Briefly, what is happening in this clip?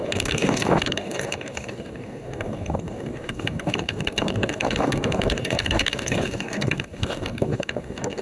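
A Fuji Thrill LTX mountain bike running fast downhill over dirt singletrack: tyres on the dirt, with irregular rattles and knocks as it goes over bumps.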